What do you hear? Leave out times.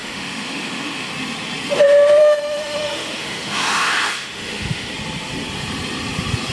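Bulleid unrebuilt West Country Pacific steam locomotive 34007 'Wadebridge': a steady hiss of steam.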